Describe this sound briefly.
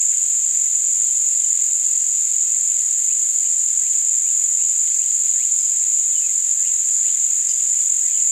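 Insects trilling in one steady, unbroken high-pitched drone, with a few faint short chirps now and then.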